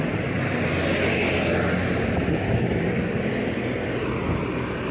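Steady rumble of road traffic, swelling about a second in as a vehicle passes, with a small knock a little later.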